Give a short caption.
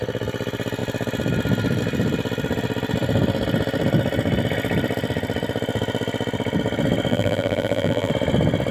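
Walk-behind power tiller's single-cylinder diesel engine running steadily while its steel cage wheels work through flooded paddy mud.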